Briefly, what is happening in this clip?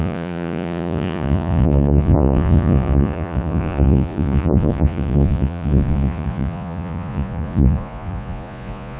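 Wind buffeting the microphone in irregular gusts, with a steady low hum underneath.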